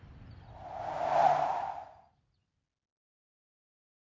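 A single whoosh swelling up and fading away over about a second and a half, after which the sound cuts to silence.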